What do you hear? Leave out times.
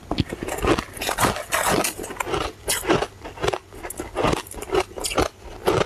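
Close-up biting and chewing of soft, powdery frozen shaved ice.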